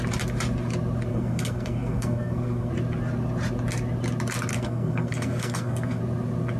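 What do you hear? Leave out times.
Scattered faint clicks and crackles from a folded parchment packet of kief squeezed between the hot plates of a hair straightener, over a steady low hum.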